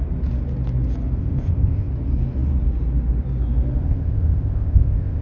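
Steady low rumble, with faint scratchy rustles of cotton blouse fabric being handled and folded for hand hemming.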